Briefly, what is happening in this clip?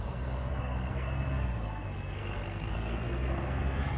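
Kubota farm tractor's diesel engine running under load while tilling a flooded paddy, its pitch rising and falling in slow swells.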